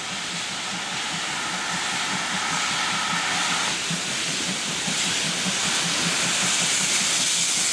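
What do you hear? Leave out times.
Ex-GWR pannier tank steam locomotive No. 1501 working a train away with its cylinder drain cocks open, a loud hiss of steam over a pulsing exhaust beat.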